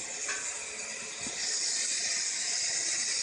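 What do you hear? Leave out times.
Milk boiling hard in a steam-jacketed mawa kettle.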